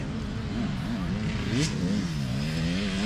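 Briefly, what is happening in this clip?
Youth dirt bike engines revving as riders come past one after another, the pitch climbing and dropping again and again with the throttle.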